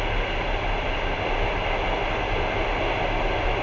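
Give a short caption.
Passenger train running along the line, heard from inside a carriage: a steady noise of the wheels and running gear, strongest in the low end.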